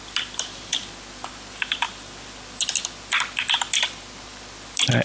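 Typing on a computer keyboard: a few scattered key presses, then a quicker run of keystrokes about three seconds in, and a louder press near the end, as a coordinate is typed into a CAD command line.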